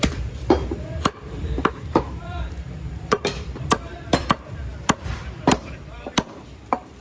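Heavy cleaver chopping beef on a round wooden log block: about fifteen sharp, irregular chops, roughly two a second, over a steady low background rumble.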